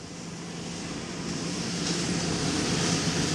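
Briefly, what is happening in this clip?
Komatsu PC400 excavator's diesel engine running under hydraulic load while its demolition shear drags and bites scrap steel, with repeated metal clanks and scraping.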